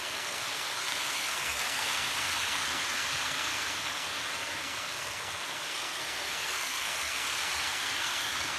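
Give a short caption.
Lionel post-war #2037 steam locomotive and its train running fast on three-rail O-gauge track, a steady rushing of wheels and motor.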